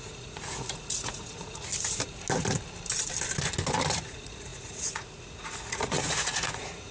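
Jewelry pliers gripping and pulling a thin jewelry wire tight, with small irregular metal clicks and ticks of the tool and wire, the loudest about two and a half and three and a half seconds in.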